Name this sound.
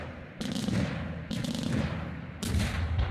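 fireworks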